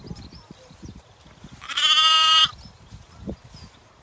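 A young lamb bleating once, about two seconds in: a single high, clear bleat lasting well under a second that dips slightly in pitch at the end.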